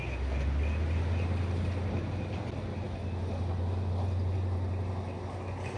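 Diesel V8 of an old Ford pickup, a 6.9 IDI, running under load as the truck drives and slides on ice. Its low engine note strengthens about half a second in and then holds steady.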